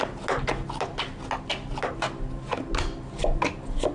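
Tarot cards being shuffled by hand: a quick, even run of soft card flicks, about five a second. Near the end the flicks thin out as cards are dealt onto the wooden table.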